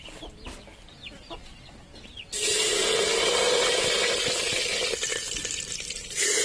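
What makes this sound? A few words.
frying oil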